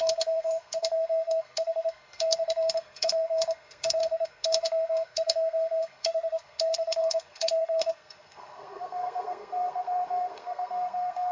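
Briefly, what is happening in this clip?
Morse code (CW) from an ICOM IC-705 transceiver's speaker on the 20 m band.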